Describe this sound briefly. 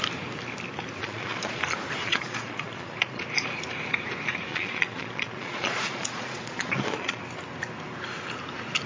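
A person chewing a mouthful of food close to the microphone: a steady run of small wet clicks and smacks, with a few sharper ones now and then.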